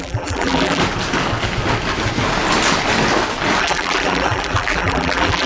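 Crinkling and rustling of a lightweight Dyneema waterproof food bag and the food packages inside it as the bag is squeezed down by hand, with a steady run of small crackles.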